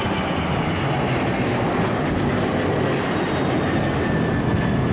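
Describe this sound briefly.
Boeing 737 jet airliner climbing out after takeoff, its engines at high power: a loud, steady roar with a thin high whine that slowly falls in pitch as it passes.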